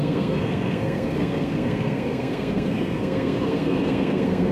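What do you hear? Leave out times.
CSX double-stack intermodal train rolling past a grade crossing, its container cars making a steady noise of steel wheels on rail with a few clicks, heard from inside a car.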